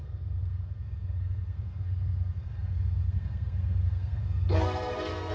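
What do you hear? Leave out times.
Diesel locomotive running with a steady low rumble.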